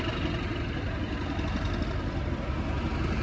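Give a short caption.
Diesel engines in three takes: a Class 37 diesel locomotive's engine running steadily.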